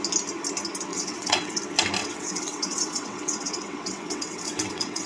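Hot oil sizzling and crackling in a kadai of deep-frying chicken pakoras, with two light clicks of a metal spatula as the fried pakoras are scooped out.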